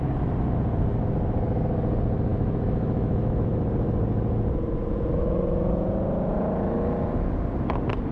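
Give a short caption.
Car driving on the road with a steady loud rumble of engine and road noise.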